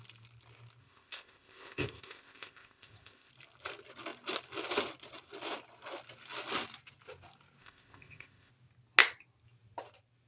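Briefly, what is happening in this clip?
A plastic shipping bag crinkling and tearing as it is pulled open by hand, in faint, irregular bursts of rustling.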